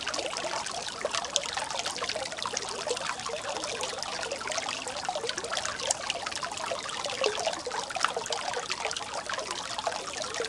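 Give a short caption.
A small brook babbling: a steady trickle of running water, full of small gurgles and splashes, going on without a break.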